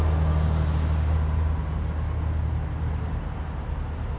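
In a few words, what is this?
cable car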